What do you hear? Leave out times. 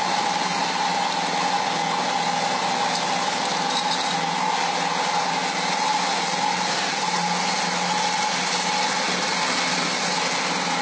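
Scania truck's diesel engine running loud and steady, holding one speed with no change. It is the runaway engine ('motor disparado') racing out of control on its own.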